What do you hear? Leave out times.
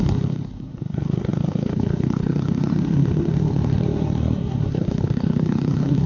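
Suzuki Gixxer 150's single-cylinder four-stroke engine running under way, heard from the rider's seat. Its pitch rises and falls with the throttle, and the sound drops briefly several times.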